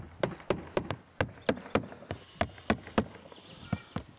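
Claw hammer driving roofing nails through bitumen shingles, with sharp strikes at about three a second.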